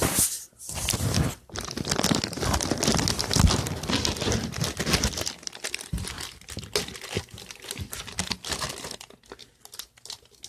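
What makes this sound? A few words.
plastic bag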